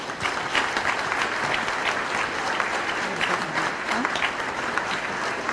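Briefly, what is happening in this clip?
Audience applauding.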